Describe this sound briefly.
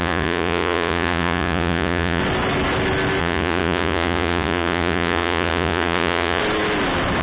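Heavy wind rush on a camera mounted on a single-cylinder underbone motorcycle at highway speed. The engine's steady drone sits underneath.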